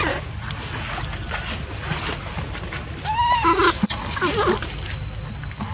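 Infant macaque crying in distress while pinned by another young macaque: a quick run of short, arching squeals about three seconds in, peaking in one sharp shriek, with a few weaker cries after it.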